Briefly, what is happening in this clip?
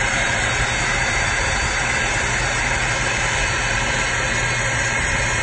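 Handheld embossing heat tool running steadily, its fan blowing hot air with a constant hum as it melts black embossing powder on a stamped paper tag.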